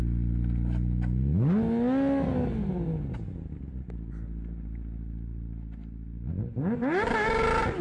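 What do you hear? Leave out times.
A combustion engine revved hard several times, its pitch sweeping up and falling back with lower running between.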